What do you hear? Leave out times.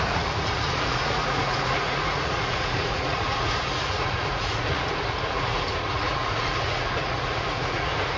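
Slow-moving freight train of covered hoppers and tank cars rolling past on the rails, a steady continuous rolling noise of wheels on track.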